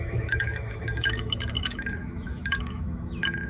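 Bamboo wind chime, its tubes and clapper knocking together in a scattering of short clacks at irregular intervals, each with a brief ringing tone.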